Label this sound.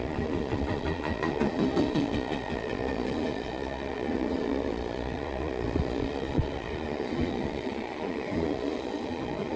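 diesel train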